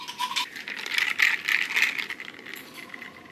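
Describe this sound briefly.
Ice cubes rattling and clinking inside a plastic straw water bottle as it is handled and shaken.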